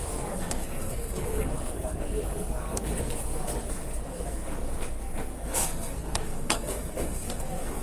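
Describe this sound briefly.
Restaurant background: steady chatter of other diners over a low hum, with several sharp clinks of a metal fork and spoon against a ceramic plate.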